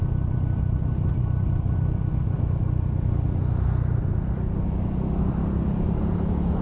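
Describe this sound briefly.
Honda Winner X motorcycle's single-cylinder four-stroke engine running under way, its pitch shifting up and down several times with throttle and gear changes.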